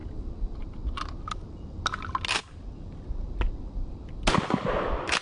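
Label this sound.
shotgun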